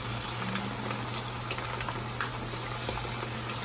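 Cornflour-coated chicken pieces deep-frying in hot oil in a shallow pan: a steady sizzle and bubbling scattered with small crackles and pops.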